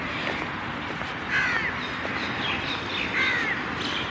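Birds calling outdoors: two short calls, the first about one and a half seconds in and the second near three and a half seconds, over a steady background hum of outdoor noise.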